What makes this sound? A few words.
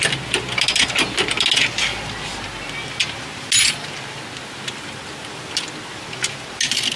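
ratchet wrench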